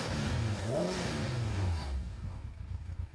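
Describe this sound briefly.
Warm Yamaha Diversion motorcycle engine (air-cooled inline-four) revved through its freshly fitted chrome exhaust.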